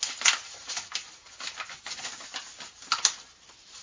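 Folded origami paper crinkling and crackling as fingers press along its creases, in irregular sharp crackles with the loudest near half a second in and about three seconds in.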